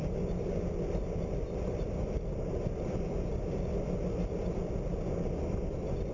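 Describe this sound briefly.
Steady low rumble of a car driving at speed, with tyre, engine and wind noise heard from inside the cab.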